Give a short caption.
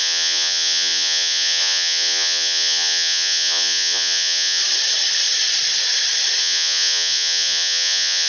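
Steady high-pitched hiss that does not change.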